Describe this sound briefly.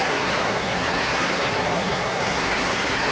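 Glacial meltwater river rushing over stones, a steady, even noise.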